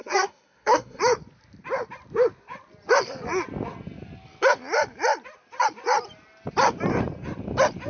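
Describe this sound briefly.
A flock of sheep bleating.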